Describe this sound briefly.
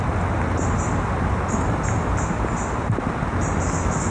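Raindrops clicking on the camcorder's external microphone over a steady hiss.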